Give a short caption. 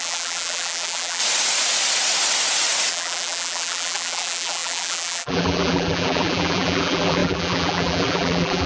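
Mountain waterfall rushing and splashing right at the microphone: a loud, steady hiss of falling water.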